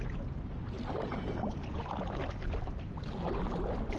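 A kayak being moved through a shallow creek: irregular splashes, knocks and scrapes of the paddle and hull against water and wood, over a low wind rumble on the microphone.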